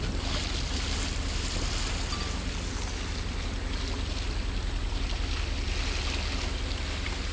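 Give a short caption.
Boat under way, with water rushing and splashing along the hull and wind on the microphone over a steady low rumble.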